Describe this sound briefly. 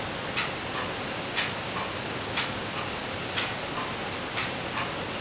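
Steady clock-like tick-tock.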